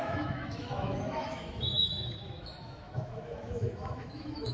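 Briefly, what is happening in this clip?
Indoor futsal game in a large, echoing sports hall with a wooden floor: repeated ball kicks and bounces, distant player shouts and chatter, and a few brief high squeaks.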